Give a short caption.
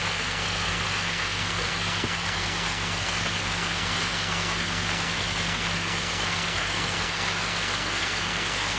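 Steady machinery hum under an even rushing noise, unchanging throughout.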